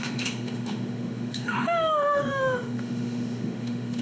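A few light clicks of items being handled, then a cat meows once: a single call, falling slowly in pitch, about a second long.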